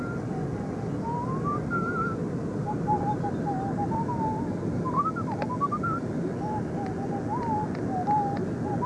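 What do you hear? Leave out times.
Steady road and engine noise inside a moving car's cabin.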